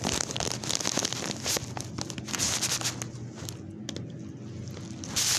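Sandwich paper wrapper crinkling and tearing as it is unwrapped by hand close to the microphone, with irregular crackles and clicks and a louder rustling burst near the end.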